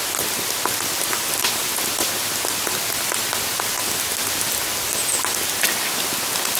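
Wood campfire crackling: irregular sharp pops and snaps, about three a second, over a faint steady hiss, with two louder pops near the middle and about five and a half seconds in.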